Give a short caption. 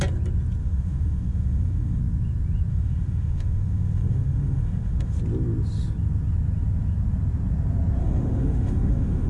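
Steady low rumble throughout.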